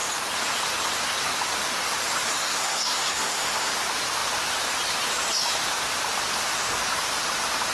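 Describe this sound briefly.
Steady rain falling, an even hiss throughout.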